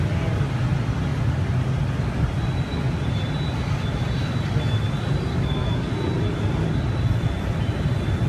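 Steady street traffic noise, mostly a low rumble.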